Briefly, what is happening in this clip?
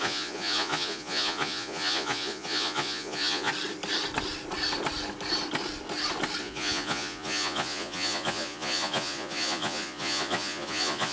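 Vintage power hacksaw, belt-driven by an electric motor, running with a steady hum under a rhythmic back-and-forth rasp as the blade strokes through stock clamped in its vise.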